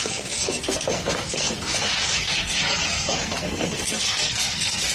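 A cat's paws pattering lightly and quickly on a wooden floor, with faint rustling.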